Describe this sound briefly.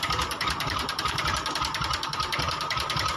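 Massey Ferguson 1035 DI tractor's three-cylinder diesel engine running steadily at idle with an even chugging beat, soon after a cold start from standing unused for a year.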